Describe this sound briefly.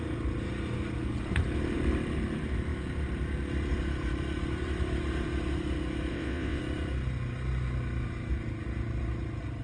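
Yamaha TW200's single-cylinder four-stroke engine running while riding a sandy dirt trail.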